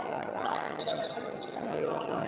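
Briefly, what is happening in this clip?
A basketball being dribbled on a hardwood gym floor.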